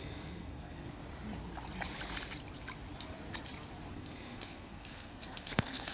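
Child's rubber boots wading through a shallow puddle: irregular splashes and sloshing water, busier in the second half, with one sharp splash or tap near the end.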